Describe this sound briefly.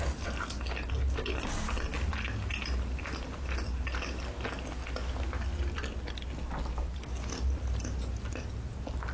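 Close-miked eating sounds: chewing a mouthful of saucy ramen and glass noodles, with many small wet mouth clicks and a few longer noisy slurps.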